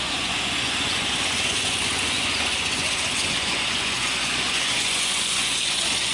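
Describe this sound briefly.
Steady roadside traffic and machinery noise: vehicle engines running with a continuous low hum under an even rush of noise.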